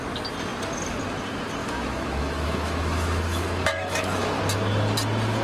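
Roadside traffic noise, with a vehicle engine's low steady hum coming in about two seconds in. A metal spatula clinks once against the iron griddle about three and a half seconds in.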